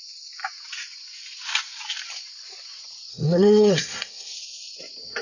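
Fresh leafy branches rustling as goats feed at a wooden pen, with one short bleat about three and a half seconds in that rises and falls in pitch, over a steady high drone of insects.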